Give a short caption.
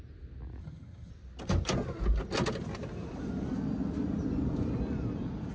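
Honda StepWGN's sliding side door being opened: a few loud clunks as it unlatches, a steady hum while it slides back, and a click as it stops.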